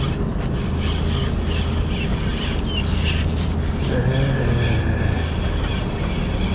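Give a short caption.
Geese honking.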